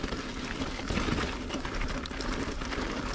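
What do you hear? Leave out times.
Mountain e-bike riding over a loose, rocky gravel trail: a steady crunch and crackle of tyres on stones, with many small clicks and rattles from the bike.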